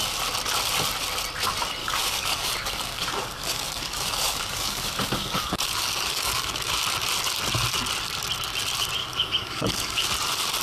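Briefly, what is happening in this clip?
Crinkling rustle of disposable plastic gloves as hands mix flour in a tray and egg batter in a steel bowl, with a few light clicks.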